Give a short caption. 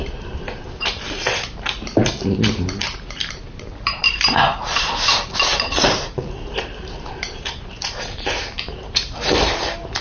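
Chopsticks clicking and scraping against a ceramic bowl as rice is shovelled in, with close chewing and slurping.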